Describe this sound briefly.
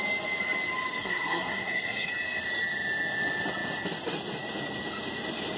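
Intermodal freight train's flatcars rolling past: a steady rumble of steel wheels on rail.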